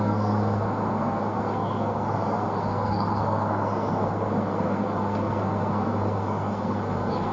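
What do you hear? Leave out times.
Freightliner Class 66 diesel locomotive (two-stroke V12) heard at a distance as it approaches with a container train.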